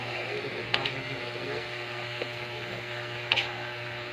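Diced sponge gourd sizzling steadily as it sautés in a wok, with a metal spatula clinking and scraping against the pan a few times as it is stirred.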